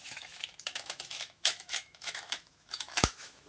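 Panasonic SJ-MJ70 portable MiniDisc player being handled as a disc is loaded: a run of small plastic clicks and rustles, with one sharp click near the end.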